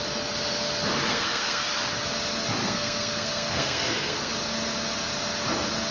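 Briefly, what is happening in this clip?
Matsuura H.Plus-630 horizontal machining centre running with a KOMET KOMTRONIC facing head in its spindle, turning contours on a chucked part.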